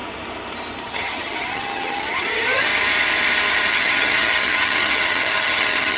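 Battery-powered DeWalt cordless screwdriver spinning up with a rising whine about a second in, then running steadily while backing out a chassis screw, and stopping suddenly near the end.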